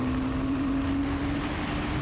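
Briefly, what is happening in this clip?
KTM Duke 390's single-cylinder engine accelerating hard through the gears.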